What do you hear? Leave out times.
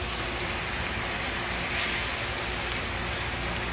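Sliced onions and canned mushrooms with their liquid sizzling in a metal pan over a hot grill.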